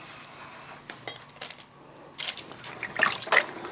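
Water splashing and sloshing in a stainless steel bowl as a geoduck clam is rinsed and worked by hand: a few small, faint splashes, the loudest a little after three seconds in.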